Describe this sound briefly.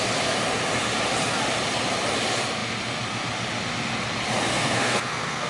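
Hot air balloon inflation: petrol-engined inflator fans running steadily, with propane balloon burners firing in loud stretches of full, hissing noise.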